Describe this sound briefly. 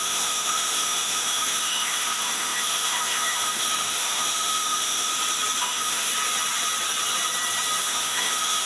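Sawmill bandsaw running and cutting lengthwise through timber planks, a loud, steady high-pitched whine that never lets up.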